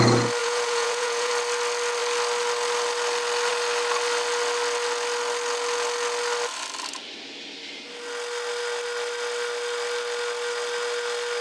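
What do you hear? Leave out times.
A few clicks and knocks of hand work at a three-jaw lathe chuck.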